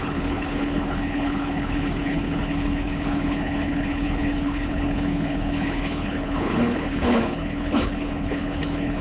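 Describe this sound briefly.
John Deere compact tractor's small diesel engine running at a steady speed while the tractor is manoeuvred.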